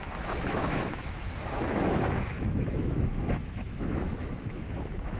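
Wind rushing over the microphone together with a snowboard sliding and scraping over snow, a noisy rush that swells and fades every second or two.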